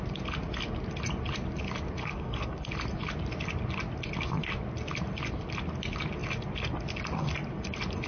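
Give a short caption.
Small white dog thirstily lapping water from a ceramic bowl.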